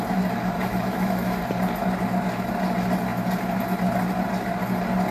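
Steady low mechanical hum with a few fixed pitches, like a fan or appliance running in the room.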